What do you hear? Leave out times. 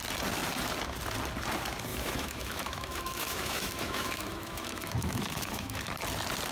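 Close rustling and crinkling of a fabric or bag rubbing against the phone's microphone.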